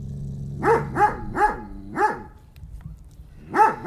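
A Doberman barking in alert at something beyond the garden hedge: a low growl, then a quick run of four deep barks, a short pause, and another bark near the end.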